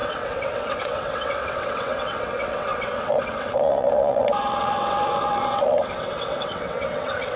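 Huina 1569 RC bulldozer's electric track motors and gearboxes whirring as it drives and turns on dirt. A louder burst with a steady whine runs from about three and a half to five and a half seconds in.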